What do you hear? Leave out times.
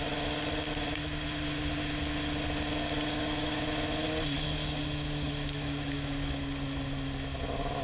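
Sportbike engine running while riding along at speed, with steady wind rush.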